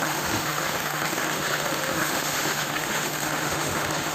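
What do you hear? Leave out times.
Sauce simmering in a clay tajine, a steady low sizzle and bubbling.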